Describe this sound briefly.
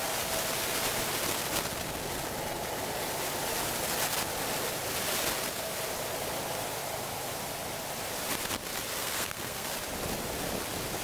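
Ride noise from an open motorbike-drawn tuk-tuk trailer in city traffic: a steady rumble of engines and wind with frequent sharp knocks and rattles from the trailer, and horns tooting in the traffic.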